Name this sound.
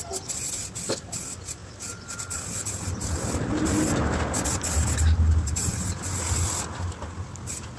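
spray paint can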